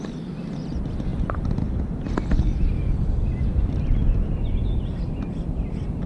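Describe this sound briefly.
Birds chirping and calling around a pond.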